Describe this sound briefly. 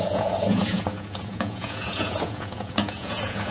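A metal spoon stirring and scraping through thick cream in a stainless steel pan, with irregular clinks against the pan's sides and bottom. The buffalo-milk cream has melted and is starting to separate and thicken toward a paste as it is cooked down into ghee.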